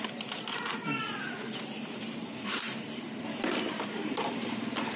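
Plastic clicks and knocks from a GM Bear flat mop's frame and pad being handled, with a short scraping rasp about three seconds in and a sharp click just after it.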